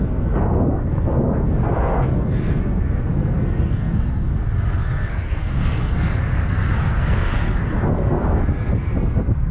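Wind buffeting the microphone of a camera on a moving bicycle, with a car passing on the highway about midway, its tyre hiss swelling and fading.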